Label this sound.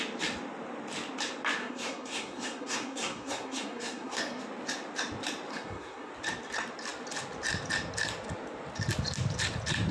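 fish scaler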